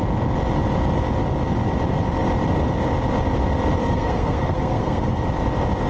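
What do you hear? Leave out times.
Road and engine noise of a vehicle driving at a steady speed: a continuous low rumble with a few faint, even tones held over it.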